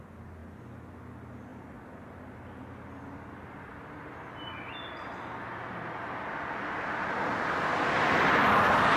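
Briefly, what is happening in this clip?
A car approaches and passes close by.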